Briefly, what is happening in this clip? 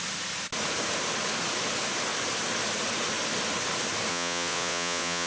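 Forest stream rushing over small rock cascades, a steady hiss of water.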